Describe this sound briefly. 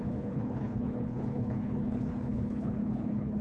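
Tea-processing machinery running: a loud, steady drone of electric motors with a constant low hum.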